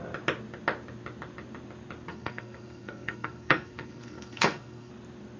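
Small sharp pops, irregular and about a dozen of them, as bubbles of electrolysis gas ignite at a flame over a glass of water. Two louder pops come in the second half. A faint steady hum runs underneath.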